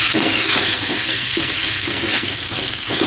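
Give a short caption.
Rice stir-frying in a wok in margarine: a steady sizzle.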